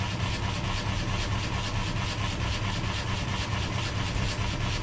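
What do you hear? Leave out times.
Ceiling fan running with a sheet of paper held into its blades, each passing blade slapping the paper in a rapid, steady flutter over the motor's hum.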